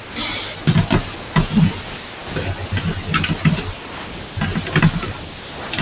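Irregular small clicks and light knocks of a screwdriver driving small screws into the metal mounting bracket of a 2.5-inch laptop hard drive.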